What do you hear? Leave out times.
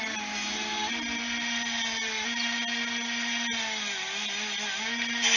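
1x30 belt sander with a 36-grit belt running unloaded, its motor giving a steady whine that wavers slightly in pitch.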